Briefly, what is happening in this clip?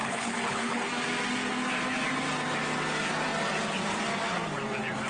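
A pack of four-cylinder dirt-track stock cars racing together, several engines running hard at once, their pitches overlapping and rising and falling continuously.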